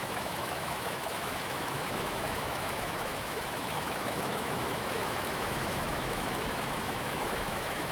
六塊厝, Tamsui Dist., New Taipei City - the waves and stream sound
Sound of the waves, stream sound
Zoom H2n MS+XY
New Taipei City, Tamsui District, April 2016